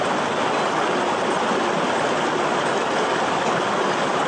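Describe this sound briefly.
A shallow rocky stream rushing over stones, a steady, even rush of water.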